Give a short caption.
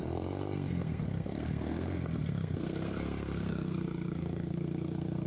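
A mini dirt bike's 150 cc Honda Bros single-cylinder four-stroke engine, breathing through a newly fitted aftermarket sport exhaust tip, being ridden hard. It sounds loud, and its pitch rises and falls over and over as the throttle is opened and shut.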